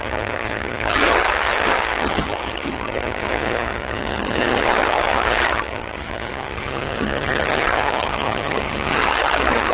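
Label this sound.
sea waves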